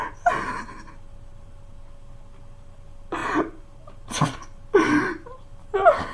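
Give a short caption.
A man's laughter stifled behind his hands: about six short, breathy, explosive bursts with pauses between them, a faint steady tone underneath.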